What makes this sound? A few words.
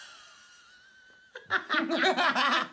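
snack wrapper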